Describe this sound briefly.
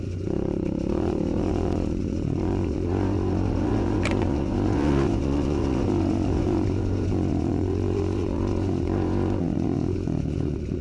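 Kawasaki KLX 150 G's single-cylinder four-stroke engine running under load as the dirt bike is ridden over a rocky, muddy trail, its note rising and falling with the throttle. A few short knocks and clatter from the bike over the rocks.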